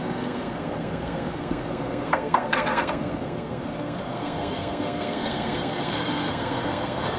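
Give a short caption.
Wood lathe spinning a segmented wood blank while a turning tool cuts it, a steady scraping, rasping sound of the cut.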